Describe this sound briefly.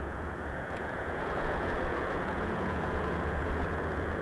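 Steady rushing wind and road noise on the microphone of a camera moving along a city street, with car traffic.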